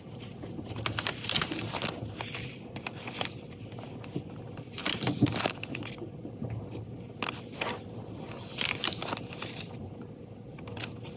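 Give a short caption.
Pages of a small sketchbook being turned and handled: stiff, paint-coated paper rustling and crackling, with scattered light taps.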